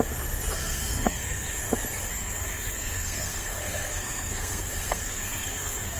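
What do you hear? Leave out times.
Outdoor rural ambience: a steady high insect drone.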